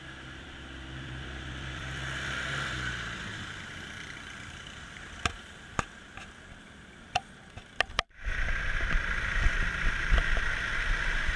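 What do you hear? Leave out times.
Road noise from riding a bicycle in traffic: a steady vehicle hum with a few sharp clicks.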